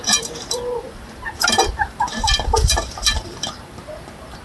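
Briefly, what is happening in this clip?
Young chickens clucking in short runs of soft calls, with scattered sharp ticks and a few dull thumps in between.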